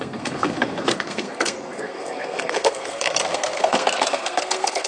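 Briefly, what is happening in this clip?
Hand screwdriver driving screws into the plastic housing of a floor fan.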